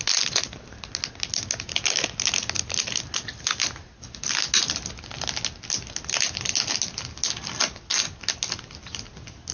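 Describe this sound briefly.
Plastic Shopkins blind-bag packet crinkling and crackling in irregular bursts with short pauses as it is pulled and bitten open, a packet that is hard to open.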